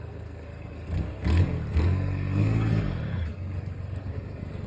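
Side-by-side UTV engine idling, then revved up a little over half a second in, held for about two seconds and let back down to idle.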